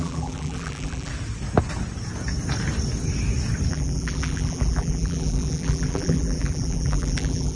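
Night insects chirring steadily in high-pitched bands, with scattered sharp clicks and ticks, one sharp click about one and a half seconds in.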